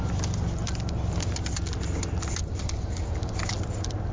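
Wind buffeting the microphone as a steady low rumble, with many small irregular clicks and light rattles over it.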